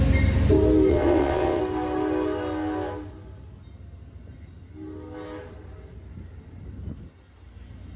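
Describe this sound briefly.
Amtrak P42DC diesel locomotive's Nathan K5LA five-chime air horn sounding a series of short and long blasts.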